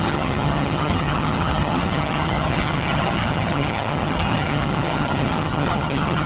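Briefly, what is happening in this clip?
Rake of steam-hauled passenger coaches rolling past close by, with a steady rumble and wheels clicking over the rail joints.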